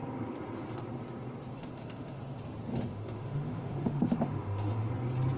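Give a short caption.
Cutting pliers snipping fine craft wire.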